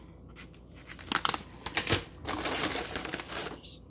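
Snack packaging crinkling and rustling as packaged snacks are handled and lifted out of a box, in a run of short bursts starting about a second in.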